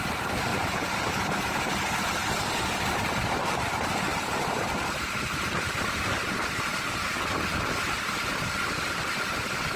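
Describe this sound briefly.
Hero motorcycle's engine running while being ridden along a road.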